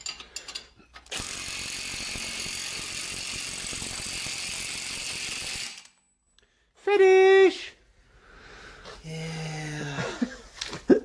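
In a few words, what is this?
impact wrench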